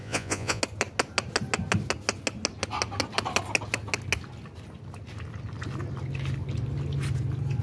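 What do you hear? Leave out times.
Puppies eating rice from a plate.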